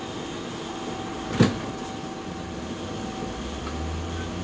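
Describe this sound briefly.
Inside a streetcar.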